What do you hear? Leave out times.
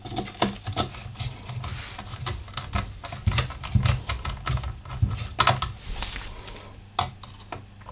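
Irregular light clicks, taps and rattles of hard plastic as the Dyson V11's cyclone and motor housing is handled and worked on by hand.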